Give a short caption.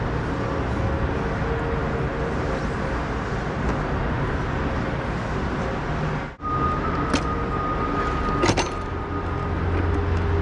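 Steady low drone of machinery and ventilation in a large hall, with light clatter from panels being handled.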